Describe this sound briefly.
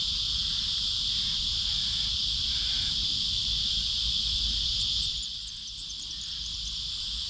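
Steady chorus of insects, a constant high-pitched hiss-like trill, over a low rumble.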